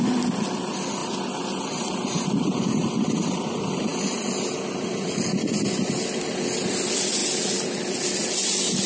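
Wind blowing across the microphone outdoors, a steady rushing hiss without any tone, swelling slightly near the end.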